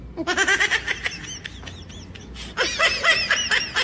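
A woman laughing hard in two bursts of quick, high-pitched laughs, with a pause of about a second and a half between them.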